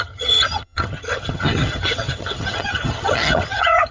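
Hunting dog panting hard at a burrow, with a short high-pitched whine just before the end.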